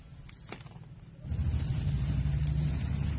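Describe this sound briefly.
Lumps of dry dirt crushed and crumbled by hand, giving faint scattered crunches.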